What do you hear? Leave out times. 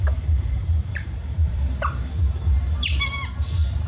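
Baby monkey crying: a few short high squeaks.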